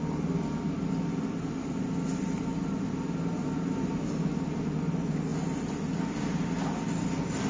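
JCB 3CX backhoe loader's four-cylinder diesel engine running steadily under load while the backhoe arm works against a mud wall.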